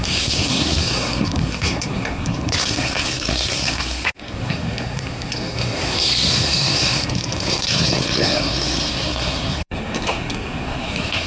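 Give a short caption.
A BMX bike riding on concrete.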